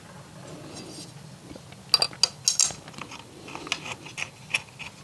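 A few sharp little metal clicks and taps, bunched about two seconds in, with fainter ticks near the end, as a bolt is fitted through the brace of a Porsche G50 clutch and brake pedal assembly.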